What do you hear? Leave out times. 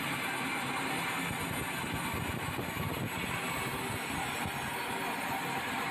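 Sawmill saw cutting lengthwise through a red meranti log, the saw and its drive running steadily.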